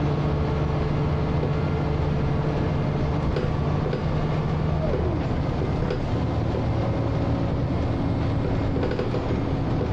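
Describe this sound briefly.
Scania L94UA bus heard from inside while under way: a steady diesel engine drone, with the whine of its ZF automatic gearbox gliding up and down in pitch.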